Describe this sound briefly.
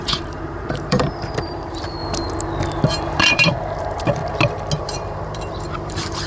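Meat cleaver chopping raw bone-in chicken on a thick round wooden chopping block: sharp, irregularly spaced chops, some single and some in quick runs of two or three, with pauses between.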